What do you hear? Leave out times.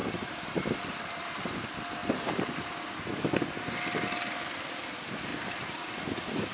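Outrigger fishing boat's motor running with a steady drone as the boat drives through the surf, over irregular low rumbling gusts.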